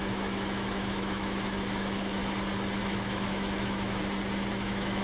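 Audi S3 8V's 2.0 TFSI four-cylinder engine idling steadily, kept running so the DSG gearbox oil stays warm while the excess drains to set its level.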